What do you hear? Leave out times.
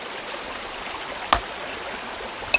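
A hammer striking stone to break open rock nodules in search of ammonite fossils inside.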